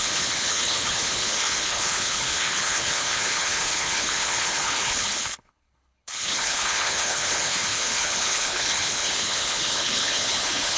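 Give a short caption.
Pellenc M12 battery-powered electric chainsaw running steadily as its chain cuts through a square wooden beam.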